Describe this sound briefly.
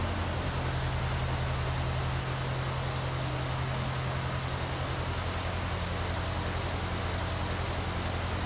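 Brand-new four-cylinder fuel-injected Continental IO-370 on a Cessna 172D running at low power with the propeller turning, warming its oil during the first run after installation. The steady low engine note shifts slightly a few times.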